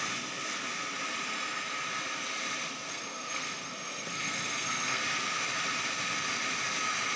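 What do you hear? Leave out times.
Portable butane-canister gas torch burning with its flame on aluminium.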